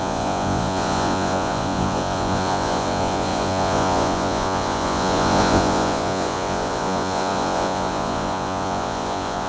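Ocean surf washing over and around a lava-rock boat ramp, a steady rush of swells that rises a little about five seconds in. There is one brief knock just after.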